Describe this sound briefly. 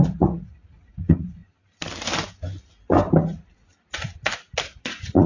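A tarot deck being shuffled by hand: a run of irregular card slaps and snaps.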